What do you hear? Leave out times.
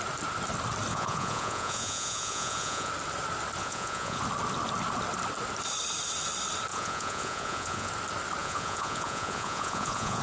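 A scuba diver breathing through a regulator underwater.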